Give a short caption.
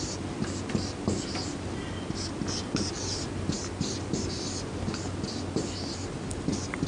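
Marker pen drawing on a whiteboard.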